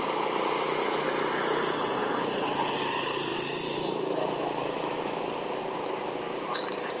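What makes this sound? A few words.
ambience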